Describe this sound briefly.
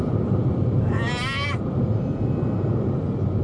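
Automatic car wash machinery heard from inside the car.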